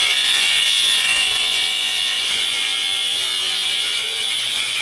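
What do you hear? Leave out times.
Ridgid 18V subcompact brushless 3-inch multi-material saw cutting through a metal angle guide.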